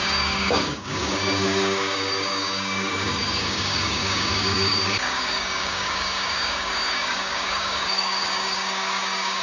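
Electric immersion (stick) blender running steadily in a stainless steel bowl of oils, mixing cold-process soap batter. Its tone shifts a little about four and a half seconds in.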